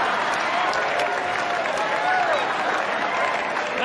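Large theatre audience applauding and cheering after a punchline, the applause slowly dying down.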